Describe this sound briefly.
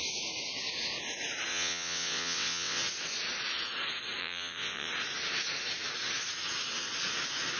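Twin turbofan jet engines of an F-22 Raptor running on the ground at low power: a steady rushing noise with a high-pitched whine.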